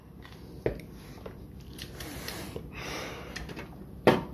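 A knife cutting and working lemons on a board to juice them by hand: scattered soft knocks and scrapes, with a sharper knock about four seconds in.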